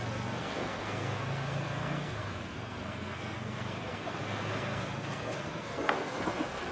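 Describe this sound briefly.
Storm-driven surf washing over a flooded beach, with wind on the microphone.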